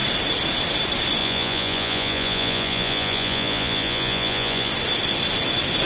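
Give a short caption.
Evening insects calling in a steady, unbroken high-pitched chorus over the even rushing of a flowing stream.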